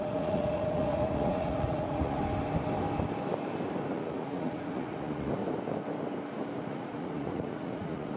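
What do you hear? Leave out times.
Jet airliner engines running, a steady whine of several held tones over a broad rush of noise.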